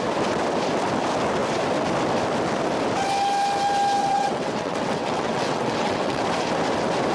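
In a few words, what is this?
train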